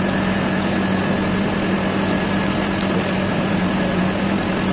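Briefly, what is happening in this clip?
A steady machine hum: one constant low tone over an even hiss, unchanging throughout.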